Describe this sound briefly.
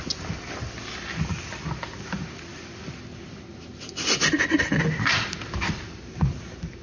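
A puppy gnawing a toy bone: irregular clicks, scrapes and crunches of teeth on the bone.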